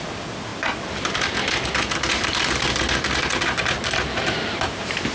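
A precision screwdriver driving a Torx T5 screw into a laptop's aluminium base panel. A click about a second in, then a dense run of quick ticks and clicks for about three seconds, and a few more clicks near the end.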